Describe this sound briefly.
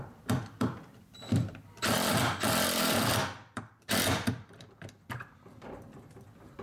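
Cordless drill driving long screws through a wooden shelf bracket into the wall, in several runs.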